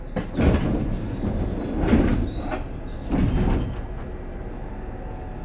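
Seibu 2000 series commuter train's air-operated passenger doors working at a stop: three loud bursts of hissing and rumbling about a second apart, over a steady low hum from the car.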